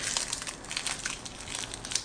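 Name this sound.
seaweed crunching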